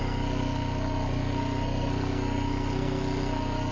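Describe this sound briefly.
Suzuki motorcycle engine idling steadily at an even, unchanging speed.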